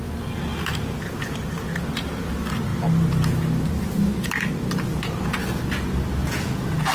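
Hard plastic toy excavator parts clicking and knocking as the arm and bucket are moved by hand: a handful of scattered sharp clicks, the loudest about four and a half seconds in and a slightly longer clatter near the end. A steady low hum runs underneath.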